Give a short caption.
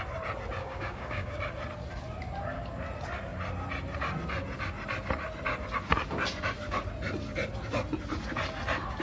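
American Bully dog panting quickly and rhythmically.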